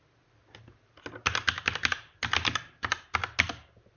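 Typing on a computer keyboard as a password is entered: a few keystrokes about a second in, then quick runs of clicks that stop just before the end.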